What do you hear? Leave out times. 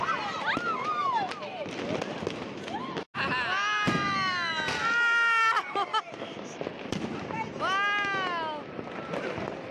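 Fireworks and firecrackers banging and crackling across the city, one after another, over a steady haze of noise. Voices shout and whoop in rising-and-falling calls throughout.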